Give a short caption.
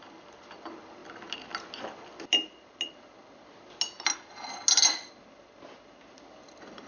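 Metal teaspoon clinking against a porcelain cup while stirring: irregular, light clinks, each with a short ring.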